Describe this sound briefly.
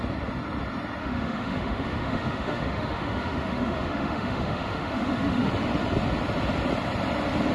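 Ensign hybrid tractor running under load as it pulls a multi-furrow mouldboard plough through the soil.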